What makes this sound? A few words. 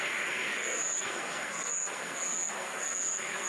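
insect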